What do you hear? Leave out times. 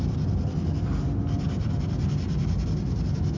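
Graphite pencil scratching and rubbing on sketchbook paper while shading a drawing, with a steady low hum underneath.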